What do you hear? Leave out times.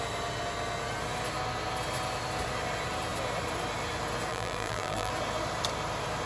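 Tractor engine running steadily under load while pulling a tile plow through the field to lay drainage tile.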